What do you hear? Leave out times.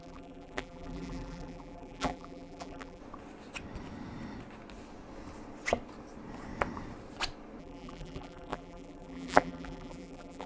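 Tarot cards being laid and turned over by hand on a cloth-covered table: soft sliding and brushing of card stock.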